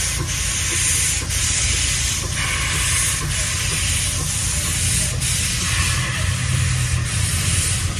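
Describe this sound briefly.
Narrow-gauge steam locomotive pulling its train away slowly.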